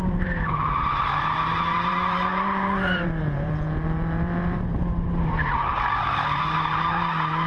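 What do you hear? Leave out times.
A car engine revving up and dropping back again and again under the driver's throttle, with the tyres squealing in four long stretches as the car slides sideways through the corners of a drift run.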